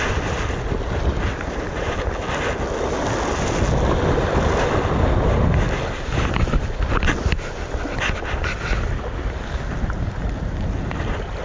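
Wind buffeting the microphone over waves washing against sea rocks, with a scatter of short crackles a little past the middle.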